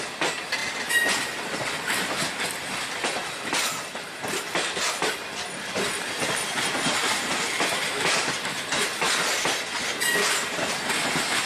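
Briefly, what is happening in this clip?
Stainless-steel passenger carriages of the Indian Pacific rolling past: a steady rumble of wheels with rhythmic clickety-clack over the rail joints, and a few brief high-pitched wheel squeals now and then.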